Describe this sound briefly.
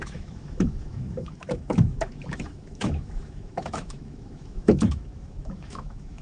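Small waves lapping and slapping against the hull of a small boat, with irregular knocks and splashes over a low rumble of wind on the microphone.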